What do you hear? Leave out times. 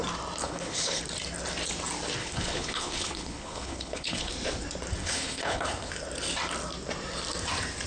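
Eating sounds: plastic spoons scraping and clicking against a metal tray of fried kuey teow, with quiet chewing. There are a few separate sharp clicks scattered through an otherwise soft stretch.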